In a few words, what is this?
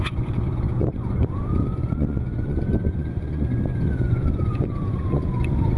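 siren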